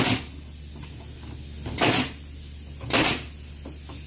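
Pneumatic brad nailer firing three times, driving short nails into half-inch wood: each shot a sharp crack with a quick puff of air. The first comes at the very start, the next about two seconds in, and the third about a second after that.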